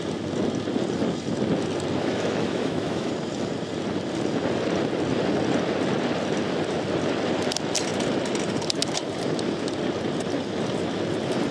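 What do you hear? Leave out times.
Road bicycle in motion, heard from a microphone on the handlebars.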